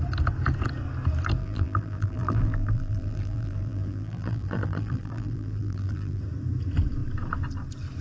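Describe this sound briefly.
Kayak out on the water: a low rumble with scattered small knocks and clicks.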